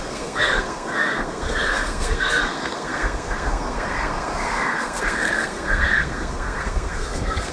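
A crow cawing repeatedly, a series of short, same-pitched caws about twice a second that die away near the end.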